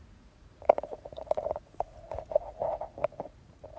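Irregular clicks and soft rustling close to the microphone, starting about a second in: handling noise, as of a phone being moved or touched.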